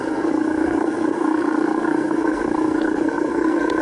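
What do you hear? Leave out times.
Steady mechanical hum heard underwater, even in pitch throughout, with a few faint sharp clicks.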